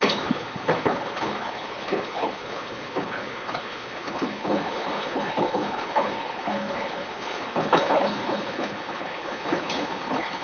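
Irregular light ticks and clicks in a quiet room, over a faint steady hum. The sound drops out for a moment just after the start.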